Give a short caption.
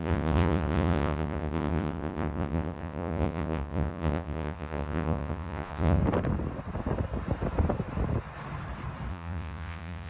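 Jeep CJ on the move, heard from inside the cab: the engine running under a rumble of road noise, with wind buffeting the microphone at the open window.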